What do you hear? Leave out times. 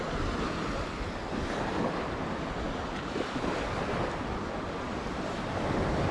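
Sea waves washing ashore in steady surf, mixed with gusty wind buffeting the microphone.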